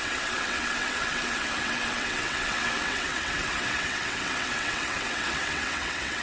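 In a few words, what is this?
hair dryer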